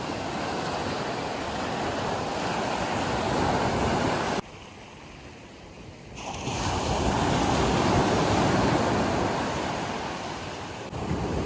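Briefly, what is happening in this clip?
Ocean surf breaking and washing up the beach, a steady rush of waves.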